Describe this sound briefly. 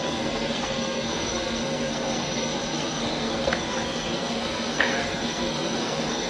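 Handheld at-home laser hair removal device running with a steady fan-like whir and a high whine, with four short clicks as it fires.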